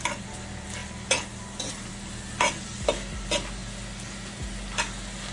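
Vegetables sautéing in a skillet with a low steady sizzle while a utensil stirs them, its edge clicking sharply against the pan seven or eight times at uneven intervals.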